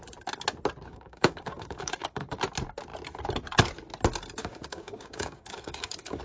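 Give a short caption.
Fingers pushing in and tearing open a perforated cardboard door of a Fortnum & Mason tea advent calendar: a dense run of sharp crackles and clicks of card and packaging.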